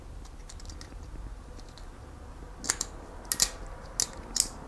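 Plastic T8 lamp sockets being handled and snapped into the retrofit kit's sheet-metal bracket: a run of about six sharp clicks in the last two seconds.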